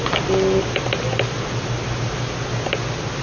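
About five faint, sharp clicks spread across a quiet room, with a brief low hum about half a second in.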